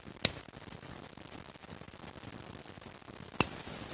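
Two sharp metallic clicks about three seconds apart from a stainless steel hemostat clamp being worked in the hand, its ratchet catching or its jaws snapping. Otherwise only faint outdoor background.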